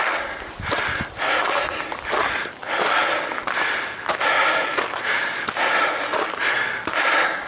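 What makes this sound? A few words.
breathing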